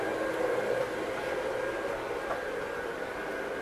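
Steady indoor background hum with a faint steady tone, and a light tick about two and a half seconds in.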